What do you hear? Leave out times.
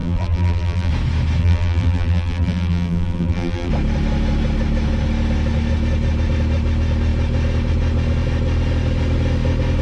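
Classic Mini's 1380cc A-series engine heard from inside the cabin while driving.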